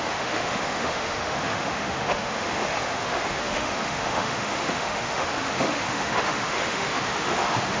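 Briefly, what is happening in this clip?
Steady rushing of a flowing river, with a few faint ticks now and then.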